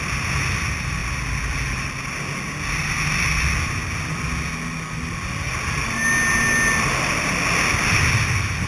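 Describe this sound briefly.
Kawasaki Ultra 300LX jet ski's supercharged four-cylinder engine running under way, mixed with wind rush and splashing water.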